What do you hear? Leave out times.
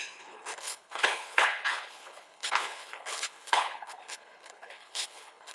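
Plastic broom swept across a wooden floor in short, brisk strokes, about half a dozen sharp swishes with pauses between them.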